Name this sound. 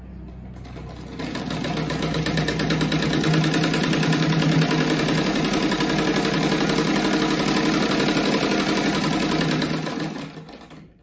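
sewing machine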